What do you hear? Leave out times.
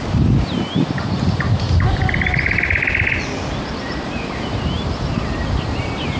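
Small birds chirping and twittering.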